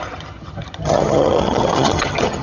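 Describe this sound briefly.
Skateboard wheels rolling on parking-lot asphalt.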